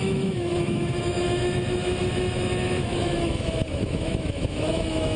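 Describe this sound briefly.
Racing motorcycle engine running hard, heard from an onboard camera, its pitch climbing and stepping with gear changes.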